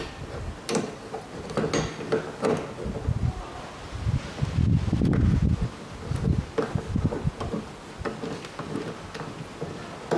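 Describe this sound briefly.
Irregular metallic clicks and knocks of a wiper-arm puller being fitted and worked on a windshield wiper arm.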